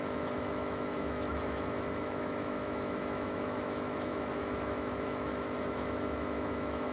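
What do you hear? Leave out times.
Steady electrical hum of aquarium equipment, such as the air pump feeding the bubble curtains, with a faint even hiss over it.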